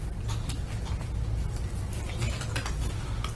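Computer keyboard being typed on: a run of light, quick key clicks over a faint steady low hum.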